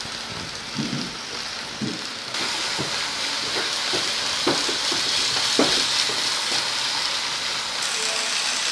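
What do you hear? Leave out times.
Model 500 Series Shinkansen train running on a model railway track: a steady hiss of wheels and motor.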